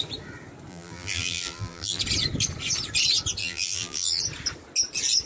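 Caged small birds chirping in quick, irregular bursts, over a low rumble.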